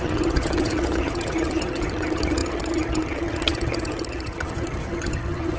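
Electric bike riding over cobblestones: the tyres rumble and the frame rattles with many small clicks, over a steady motor whine.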